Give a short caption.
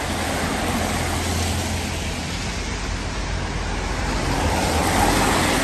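Road traffic passing on a wet street.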